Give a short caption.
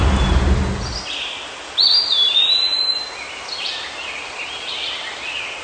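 Small birds singing and chirping.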